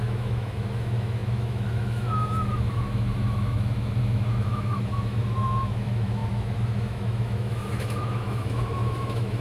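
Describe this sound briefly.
A steady low hum, with faint, irregular high chirping tones over it and a few sharp clicks.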